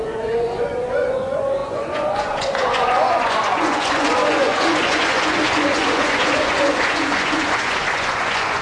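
Drawn-out, rising calls from spectators as a lawn bowl runs into the head. About one and a half seconds in, they give way to crowd applause that runs on for several seconds.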